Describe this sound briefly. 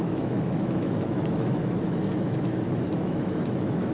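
Steady cabin noise of a jet airliner in cruise: a constant low drone of engines and airflow heard from inside the cabin, with a few faint ticks.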